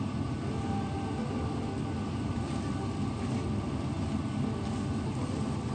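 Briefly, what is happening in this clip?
Kimchi fried rice being stir-fried in a pan over a steady low rumble of kitchen noise, with a few sharp clinks of the spatula against the pan.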